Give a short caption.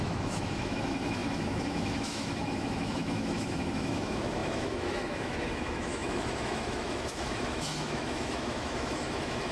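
Steady din of pan-factory machinery: a dense rumbling, rattling noise, with a few sharp clicks over it.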